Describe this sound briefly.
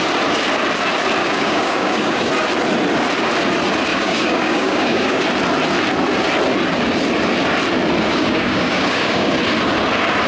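F-35B Lightning's Pratt & Whitney F135 turbofan and shaft-driven lift fan running at hover power: loud, steady jet noise.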